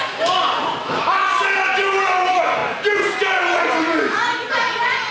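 Voices shouting in a large hall around a wrestling ring, with a few thuds of strikes and bodies hitting the ring.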